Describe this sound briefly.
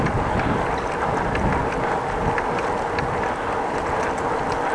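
Steady wind noise on the microphone of a camera on a moving bicycle, mixed with the hum of the tyres rolling on the paved path.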